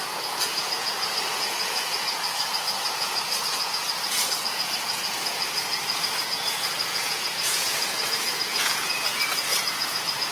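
Insects trilling steadily, a high, rapidly pulsing chirp, over a steady outdoor hiss, with a few faint clicks.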